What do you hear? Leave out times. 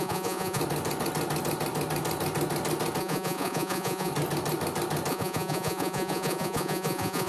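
CNY computerized embroidery machine stitching steadily, a fast even needle rhythm that is smooth after repair.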